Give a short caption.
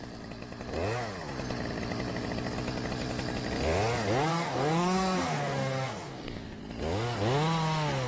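Chainsaw revving up and down several times.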